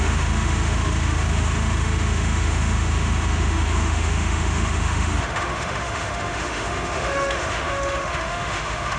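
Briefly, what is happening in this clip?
Diesel engine of a single-drum road roller running close by, a steady low rumble that slowly fades as the roller moves away.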